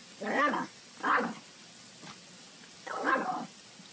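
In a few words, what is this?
dog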